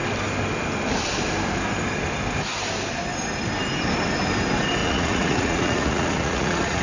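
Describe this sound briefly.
Fiat Ferroviaria 4900-series tram moving off and running past along street rails: steady rolling noise from wheels on track, with faint high wheel squeal at times.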